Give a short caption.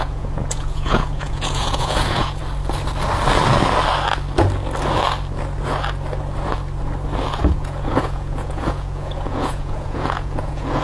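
Biting and chewing chunks of crushed white ice: a continuous run of crisp crunches.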